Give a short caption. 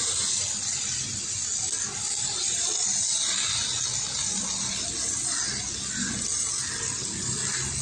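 Masala-marinated paneer cubes shallow-frying in hot oil on a small iron tawa, a steady sizzle.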